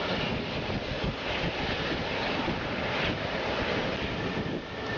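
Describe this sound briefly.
Jet engines of an Airbus A380 running at taxi power: a steady, even rush of engine noise.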